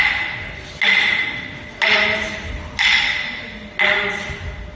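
A steady beat of sharp percussive clacks, about one a second, each ringing out briefly and echoing in a large hall, keeping time for the dancers.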